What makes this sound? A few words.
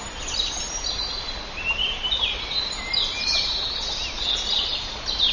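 bird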